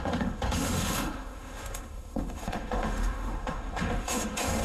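Cordless 18-volt power tool spinning out 8 mm skid-plate bolts in short bursts, one in the first second and another near the end, with a few light clicks and knocks in between.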